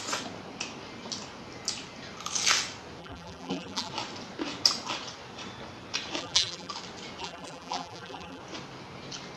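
Close-up mouth sounds of eating rice and curry by hand: chewing with wet lip smacks and clicks coming at irregular intervals, one longer, louder smack a little under three seconds in.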